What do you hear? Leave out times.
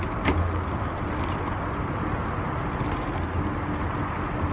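Bicycle rolling along a trail: a steady rolling rumble with a faint steady hum and a few sharp clicks.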